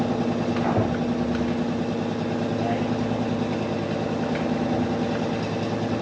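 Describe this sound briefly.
Several short hissing blasts.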